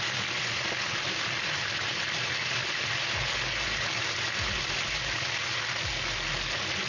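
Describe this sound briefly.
Chicken wings frying in hot oil in a nonstick pan.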